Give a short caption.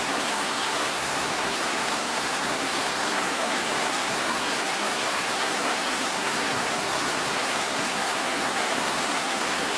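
Heavy rain pouring down onto a wet road, a steady, even hiss that does not let up.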